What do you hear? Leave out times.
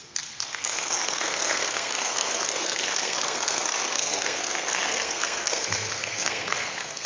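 Applause from a group of schoolchildren.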